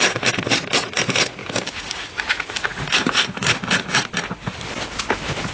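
Hand ratchet clicking in quick runs of sharp ticks as it loosens the bolts holding the plastic engine cover, in two main runs, then a few scattered clicks.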